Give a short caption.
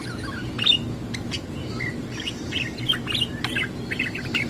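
A female budgerigar warbling: a long, uneven stream of quick chirps, clicks and squeaky whistled notes, with louder bursts now and then.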